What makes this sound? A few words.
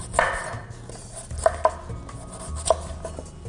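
kitchen knife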